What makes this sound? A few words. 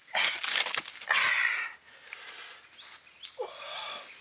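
leaves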